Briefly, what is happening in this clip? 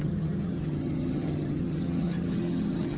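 Polaris RZR side-by-side's engine revving up and down under throttle as it crawls over rock.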